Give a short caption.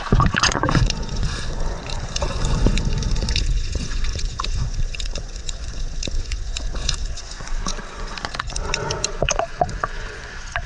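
Seawater sloshing and gurgling around rocks in a rock pool, with scattered knocks and clicks of handling throughout.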